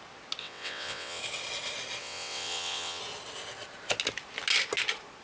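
Snap-off craft knife drawn along a metal ruler, scoring through grey board with a steady scratchy hiss lasting about three seconds. A few sharp clicks and taps follow near the end.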